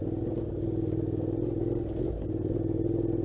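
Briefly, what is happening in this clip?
Honda NC700's 670 cc parallel-twin engine running at steady low revs, the pitch wavering slightly as the motorcycle picks its way along a rough, rocky dirt track.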